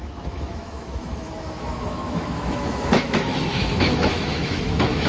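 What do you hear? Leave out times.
A Hiroden streetcar approaching and passing close by. A faint whine falls steadily in pitch over a low rumble.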